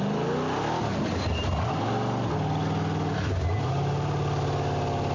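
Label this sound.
truck engine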